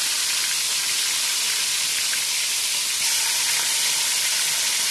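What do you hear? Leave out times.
Pieces of marinated meat frying in hot oil in an aluminium pot: a loud, steady sizzle.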